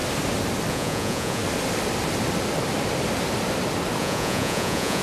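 Breaking surf: a steady rushing hiss of whitewater, which swells near the end as foam washes up close.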